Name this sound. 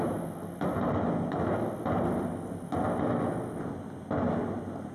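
drum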